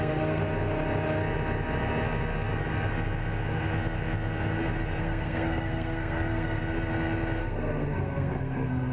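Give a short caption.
Ford Escort racing car's engine heard from inside the cockpit under race conditions.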